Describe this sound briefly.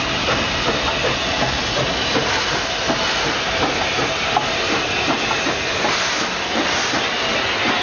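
A locomotive-hauled train passing at close range.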